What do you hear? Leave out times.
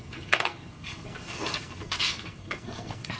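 A person chewing a mouthful of food with the mouth close to the microphone: irregular wet smacks and clicks, a few sharper ones, with no steady rhythm.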